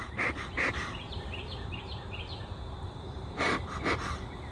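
Bee smoker's bellows being squeezed, puffing smoke into the hive entrance in short whooshes: three quick puffs, a pause, then two more near the end.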